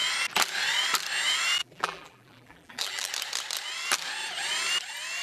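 Cordless drill-driver running in several bursts as it backs out valve cover bolts on an LS V8. Each burst has a rising motor whine, with a pause of about a second around two seconds in.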